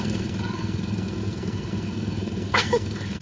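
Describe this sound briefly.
Small engine of a theme-park ride car running steadily as the car drives along its track.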